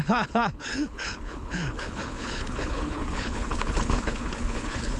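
Mountain bike riding on a dirt trail: a steady rush of tyre and wind noise with scattered rattling clicks. Near the start there are three quick short yelps, and a couple of fainter ones follow.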